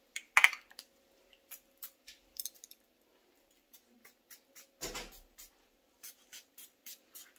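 Handling of a glass My Burberry perfume bottle: a sharp click about half a second in, scattered light clicks and taps, and one short spritz of perfume about four and a half seconds in.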